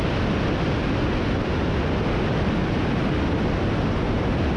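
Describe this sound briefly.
Steady rush of wind over an externally mounted camera, mixed with the low running noise of the Europa light aircraft's engine and propeller.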